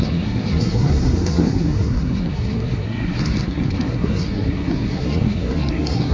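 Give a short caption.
Brush truck's engine running as the truck drives over rough pasture, a steady heavy rumble with many short high ticks scattered over it.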